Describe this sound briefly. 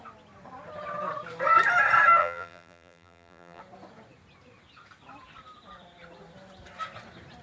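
Chickens clucking softly.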